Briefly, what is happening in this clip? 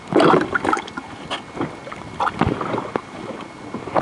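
Irregular splashing, sloshing and knocks of water and handling on a small open fishing boat as fresh-caught fish are handled.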